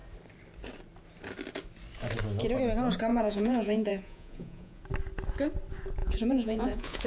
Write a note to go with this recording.
girls from Navarre waiting for the cameras in audiovisual section of the faculty of fine arts. featuring: chaskis!!